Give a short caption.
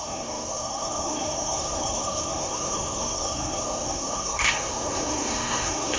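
Steady hiss with a few brief taps and rustles of oracle cards being turned over and laid on a cloth-covered table.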